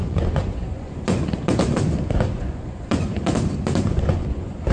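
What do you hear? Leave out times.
Aerial fireworks display.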